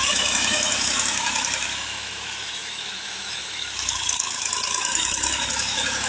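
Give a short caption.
Massey Ferguson 9500 tractor's diesel engine running under load as it drags a tine cultivator and levelling plank through loose soil. Loud while close.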